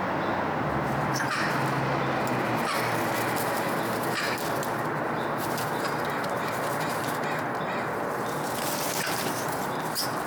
Soundscapes > Urban
Every morning I feed a group of crows in my neighborhood. Usually they are more vocal but they don't care for the microphone even though it is hidden inside. This is the crows swooping in and landing on the fire escape where the food is, you can also hear the little tinking when they pick something out of the bowl.
ambience, birds, caw, city, crows, field-recording, life, traffic, urban, wings